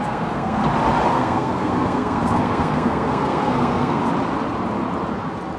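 Steady road traffic noise: cars running on the street alongside a car park.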